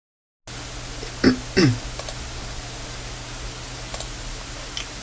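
Dead silence, then a desk microphone's low steady hum cuts in under a few scattered computer clicks. About one and a half seconds in come two short sounds that drop in pitch, the loudest thing here.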